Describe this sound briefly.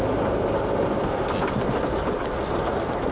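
Jeep Wrangler driving over a snowy dirt track: steady engine and tyre rumble with a few light knocks.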